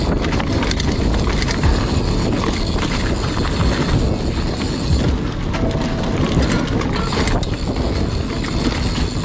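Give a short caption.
Mountain bike riding fast down a trail: tyres rumbling over the rough ground and wind buffeting the microphone, a steady loud rushing noise throughout.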